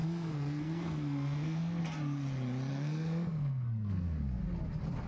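Off-road vehicle engine revving under load, its pitch rising and falling repeatedly, then dropping away about three and a half seconds in; the sound cuts off suddenly near the end.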